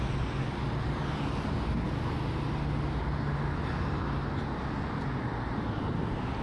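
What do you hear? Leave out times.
Steady city road traffic noise, with the low rumble of passing vehicles swelling and fading several times.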